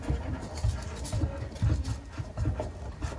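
Felt-tip marker writing on a whiteboard: faint, irregular short strokes and squeaks as a word is written out.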